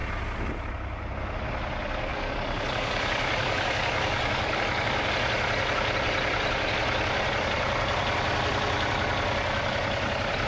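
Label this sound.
truck engine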